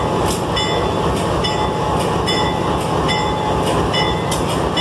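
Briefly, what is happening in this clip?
GE diesel-electric locomotive's engine running steadily as the locomotive moves slowly up to a caboose to couple.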